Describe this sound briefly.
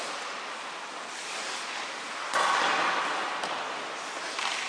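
Ice-rink goalie drill sounds: skate blades scraping the ice, with small clicks and knocks of stick and puck.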